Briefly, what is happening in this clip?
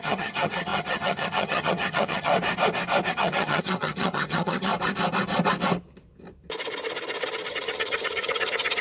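Hand file scraping a silver tube with quick, even back-and-forth strokes.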